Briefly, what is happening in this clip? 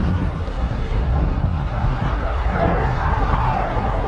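Wind rumbling on a GoPro microphone while riding a bicycle.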